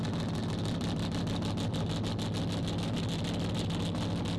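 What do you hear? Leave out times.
A muscle car's V8 engine running loud.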